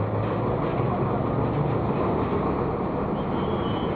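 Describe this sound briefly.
Scania-chassis Marcopolo Paradiso 1800DD double-decker coach moving off and driving away, its diesel engine running under load with a steady low rumble over street noise.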